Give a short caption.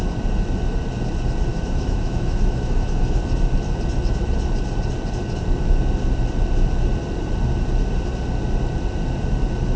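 Graphite pencil shading back and forth on paper on a desk: a continuous rough rubbing that flutters with each quick stroke.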